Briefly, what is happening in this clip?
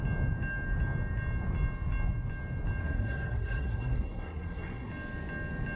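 Strong wind buffeting the microphone as a pair of 81 class diesel locomotives on an empty grain train approach from a distance, with a steady high whine from the locomotives throughout.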